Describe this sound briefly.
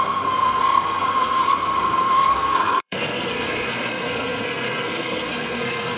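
DSG Type 21 lathe turning a long grade 5 titanium bar, running with a loud, steady high-pitched whine.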